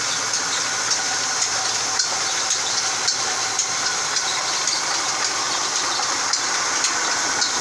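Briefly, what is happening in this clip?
Flour mill (chakki) and oil expeller machinery running steadily with a constant mechanical drone and hiss.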